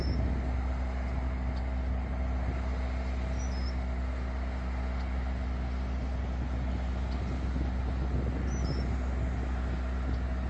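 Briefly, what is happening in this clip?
Distant asphalt paving machinery (paver, the hopper that feeds it, and dump trucks) running steadily: a constant low diesel rumble with a steady hum over it.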